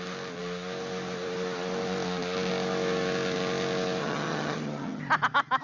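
Trail motorcycle engine revving hard and steady under load on a climb, then the revs fall away sharply about four and a half seconds in. A quick run of sharp, loud short sounds follows near the end.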